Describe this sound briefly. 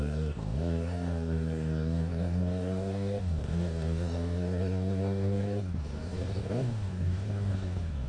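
Kawasaki ZX-6R's inline-four engine running under throttle.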